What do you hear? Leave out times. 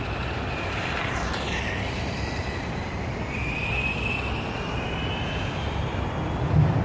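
Motor whine of a small model motorcycle running around a court.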